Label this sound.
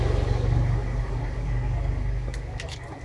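circuit board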